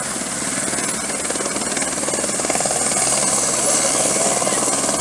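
Firefighting helicopter hovering low over a river to fill its slung water bucket, its rotor beating steadily and rapidly. The sound grows slightly louder as it comes down.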